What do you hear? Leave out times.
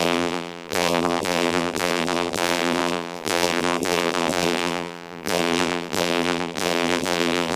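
Gunfire.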